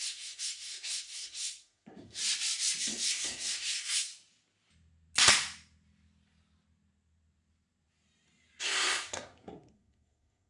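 A hand sanding pad rubbed back and forth along the edge of a plywood cabinet panel, about five strokes a second, in two runs. Then a pneumatic brad nailer fires once, a single sharp shot and the loudest sound here. Near the end comes a brief rubbing noise of about a second.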